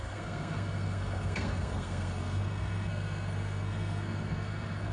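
Bobcat E45 mini excavator's diesel engine idling steadily, with one sharp metallic clank about one and a half seconds in.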